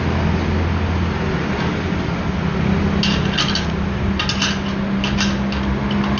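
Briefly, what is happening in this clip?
Small clicks and light clatter of plastic and metal parts as an opened Vertex A3 mountain-bike trigger shifter is handled.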